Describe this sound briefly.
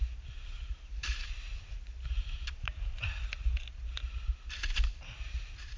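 A snow shovel scraping and digging in fluffy snow.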